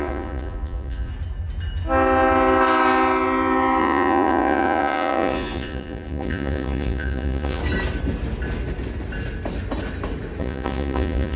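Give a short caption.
Diesel locomotive horn, GP38 #255's, sounding the grade-crossing signal: long, long, short, long. Under it run the steady rumble of the approaching train and the crossing bell ringing quickly and evenly. After the last blast the train rolls over the crossing.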